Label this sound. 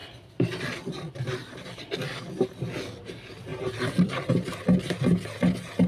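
spoon stirring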